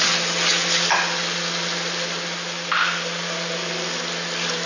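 Spiced tomato masala sizzling in a frying pan as it is stirred, with a few louder swells of hiss where the spoon turns it, over a steady low hum.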